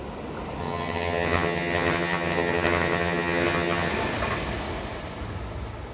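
Meitetsu 2000 series μSKY electric express train passing at speed on the adjacent track. It swells up over a couple of seconds, is loudest in the middle with a thin high tone, and fades away by near the end.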